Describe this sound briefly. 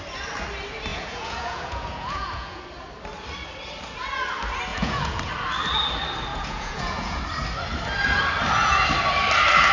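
Children shouting and calling out during a ball game in a sports hall, with a ball thudding on the floor a couple of times.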